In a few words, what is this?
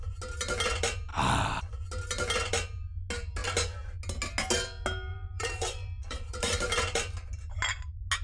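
pots and pans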